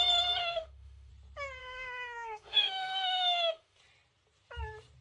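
A cat meowing and a mimicking talking-cactus toy repeating the meows back at a higher pitch. The result is a run of long, slightly falling meows, with a short one near the end.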